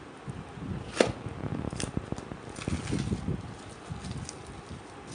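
Clear plastic wrap being slit and crinkled off a cardboard smartphone box, with irregular rustling, a sharp click about a second in and a smaller one near two seconds.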